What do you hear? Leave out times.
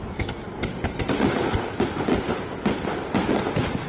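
Aerial firework shells launching and bursting in a long series of sharp bangs.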